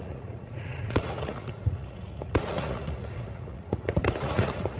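Fireworks going off at a distance: a sharp bang about a second in, another at about two and a half seconds, and a quick run of crackling pops around four seconds, over a steady low rumble.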